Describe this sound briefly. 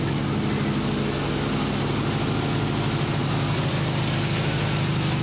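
Tow boat engine throttling up to pull a hydrofoil water-skier up out of the water.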